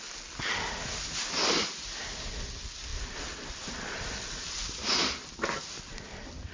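Loose straw rustling as it is shaken out and scattered over bedding in a pen, with several louder swishes and a sharp thump near the end.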